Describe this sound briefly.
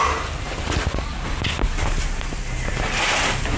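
Rustling and crinkling of a woven plastic sack and loose potting medium being handled.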